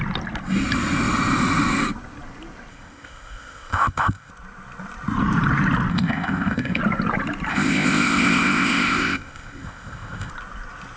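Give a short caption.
Scuba regulator breathing underwater.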